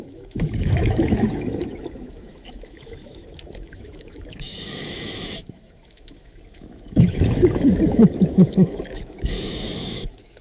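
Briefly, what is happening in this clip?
Scuba diver's regulator breathing underwater.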